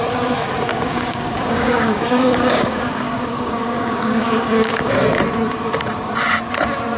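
Flying insect buzzing in a steady hum whose pitch wavers slightly, with several faint clicks scattered through.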